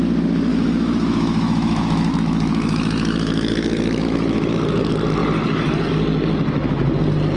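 Engine of a vintage open-wheel race car running loud and steady as the car is push-started by a pickup truck, since it has no on-board starter.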